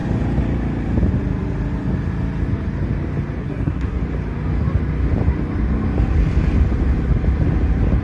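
A vehicle engine running steadily with a low rumble as it drives along the road, with wind on the microphone.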